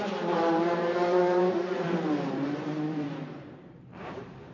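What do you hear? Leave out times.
Lancia Stratos HF Group 4 rally cars' mid-mounted Ferrari Dino V6 engines revving hard, the pitch repeatedly climbing and dropping back through quick throttle blips and gear changes.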